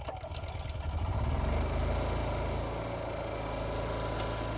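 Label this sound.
generator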